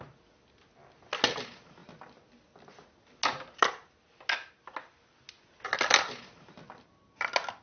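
Toiletries and small items being picked up, set down on a dressing table and packed into a cosmetic bag: a string of separate knocks, clicks and clinks with short rustles, the loudest about one and a half seconds in and around six seconds in.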